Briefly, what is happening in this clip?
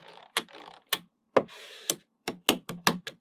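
Small magnetic balls clicking sharply as they snap onto one another, in quick runs of clicks.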